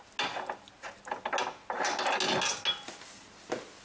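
Hand ratchet wrench clicking in uneven runs as the last front axle subframe bolt is turned out, the clicks densest about two seconds in.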